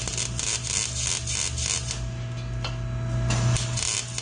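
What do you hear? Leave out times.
MIG welder arc crackling in rapid bursts while a straight pipe is welded onto a car's exhaust pipe, stopping briefly several times between welds.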